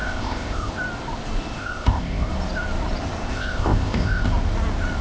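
Gulls calling: many short, bent cries, about two or three a second, over a steady low rumble.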